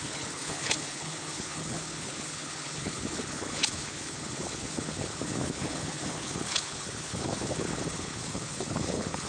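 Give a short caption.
A monkey-lift building-material hoist running steadily with a low hum while it lowers a bucket of cement bags on its wire rope.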